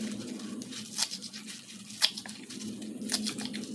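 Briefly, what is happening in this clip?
Kitchen knife cutting through spring onion stalks on a wooden chopping board.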